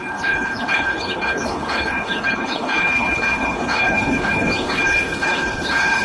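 Railway level-crossing warning bell ringing steadily, about two strokes a second, as the crossing is active for an approaching train. A car drives over the crossing partway through, adding a low rumble.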